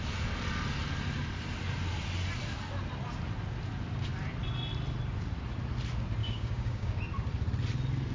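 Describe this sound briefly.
Busy street ambience: motorbike engines running and passing over a steady low traffic rumble, with people's voices in the background.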